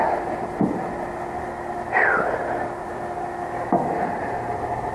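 Compressor sound blanket being handled inside an outdoor heat pump cabinet: rustling and scraping of the jacket with two short falling squeaks, and two sharp knocks, about a second in and near four seconds in, over a steady faint hum.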